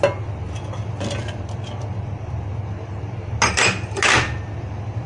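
Sliced onion dropped into a stainless steel mixer-grinder jar, knocking on the metal: a few light clicks, then two louder clatters about four seconds in, over a low steady hum.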